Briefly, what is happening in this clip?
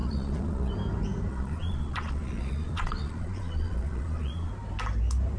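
A few faint, sharp clicks and taps from a plastic oil bottle being squeezed and its nozzle touching the metal inside an open sewing machine head while the felt wicks are oiled, over a low steady hum.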